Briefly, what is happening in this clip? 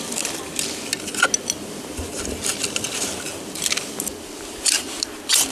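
Knife blade shaving thin curls off a piece of firewood to make feather sticks: a quick, irregular series of short scraping strokes through the wood.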